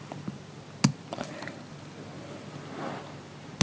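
Plastic pry tool clicking against the iPhone 4's internal parts as it levers at a stuck connector: two sharp clicks, one about a second in and one near the end, with a few faint ticks between, otherwise near silence.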